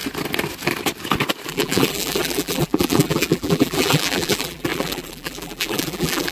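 Packing tape and a plastic bubble-wrap mailer being picked at, cut and peeled open by hand: irregular crinkling, crackling and small tearing sounds with scattered light clicks.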